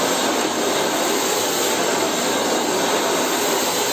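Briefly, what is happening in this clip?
Handheld hair dryer blowing steadily at full power while hair is brushed through with a round brush, with a few brief low bumps along the way.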